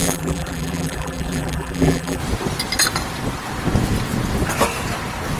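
Wind buffeting the microphone outdoors: an uneven low rumble, with a sharp click about three seconds in.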